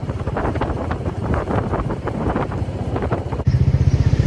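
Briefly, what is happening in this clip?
Royal Enfield Meteor 350's single-cylinder engine running as the motorcycle rides along, heard from on the bike.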